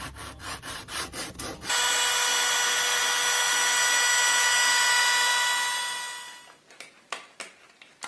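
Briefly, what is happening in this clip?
Oscillating multi-tool plunge-cutting a board with a rapid buzz.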